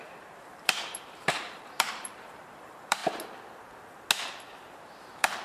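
A hammer striking yellow plastic felling wedges driven into the cut of a large tree trunk, which forces the tree to tip over. There are about ten sharp blows at an uneven pace, some in quick pairs.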